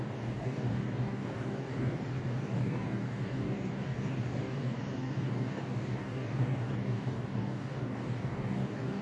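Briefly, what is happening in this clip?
New York City subway 2 train standing in the station with its doors open, giving off a steady, even hum.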